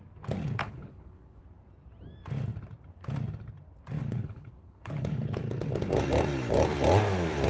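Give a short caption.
Two-stroke chainsaw being pull-started: four short pulls on the starter cord.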